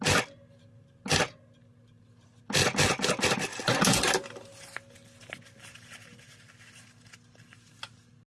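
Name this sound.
sewing machine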